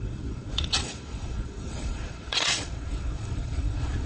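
Two light metallic clinks, one about a second in and a louder one a little before the end, as a small steel washer is set down into the shotgun stock over the action spring tube.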